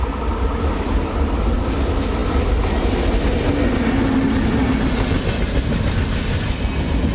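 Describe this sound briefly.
Express passenger train hauled by a WAP-7 electric locomotive passing at speed, close by: a steady loud rumble with the clickety-clack of the coaches' wheels over rail joints.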